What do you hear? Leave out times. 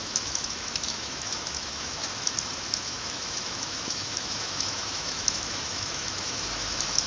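Steady rain falling into a shallow sheet of standing water on a flat concrete surface, heard close to the water: an even hiss dotted with many small, sharp splashes of single drops.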